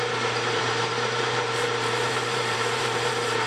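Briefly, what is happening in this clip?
Metal lathe running steadily with a constant whine while a parting tool, fed by hand, cuts into spinning bronze bushing stock.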